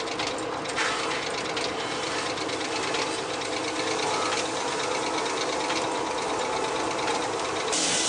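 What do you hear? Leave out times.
Steam-powered circular sawmill running, its flat belts and pulleys spinning with a fast steady clatter.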